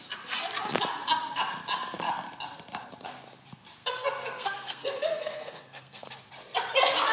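A girl's voice performing grammelot: expressive gibberish noises with no real words, with gliding vocal calls about four seconds in and a louder burst of voice near the end.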